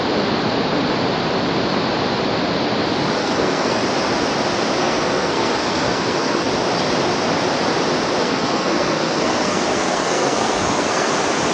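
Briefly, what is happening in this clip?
Steady rushing noise of wind and sea on the open deck of a warship, even and unbroken.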